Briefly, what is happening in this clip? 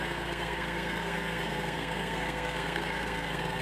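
Ski-Doo Mach Z snowmobile's home-ported two-stroke engine running steadily at low revs as the sled creeps along.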